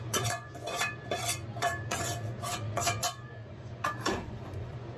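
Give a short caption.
Plastic spatula scraping and knocking against an aluminium saucepan as food is scraped out onto a plate.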